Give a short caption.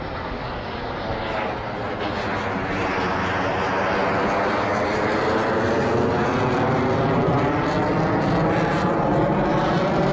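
F-18 fighter jet passing low overhead, its twin jet engines making a loud, sustained noise with a hollow, sweeping tone that dips and rises as it passes.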